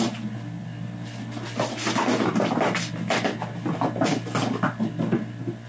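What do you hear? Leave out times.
Lykoi kitten's paws pattering and a rubber flip-flop skidding and tapping across a hardwood floor as the kitten pushes it, in two bursts of quick taps.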